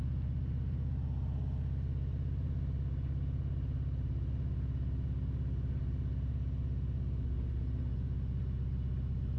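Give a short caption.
Harley-Davidson Milwaukee-Eight 114 V-twin on a 2022 Road Glide Special running steadily with a deep, low rumble. It exhausts through a Vance & Hines Power Duals header and Cobra Neighbor Hater slip-on mufflers.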